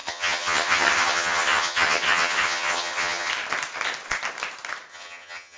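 Audience applauding: dense clapping that sets in at once, holds steady for about four seconds, then thins out and fades.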